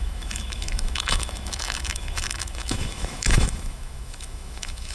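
Small plastic hardware bag being torn open and crinkled in the hands, with scattered soft rustles and clicks and one sharp knock about three and a half seconds in.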